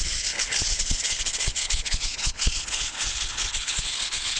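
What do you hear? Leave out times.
Vapor-blasting gun hissing as it sprays a water-and-abrasive slurry onto a Honda motorcycle engine casing, over a steady engine hum.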